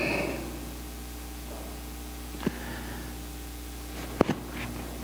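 Steady electrical hum and hiss from a microphone and sound system, with two short clicks, one about midway and one near the end.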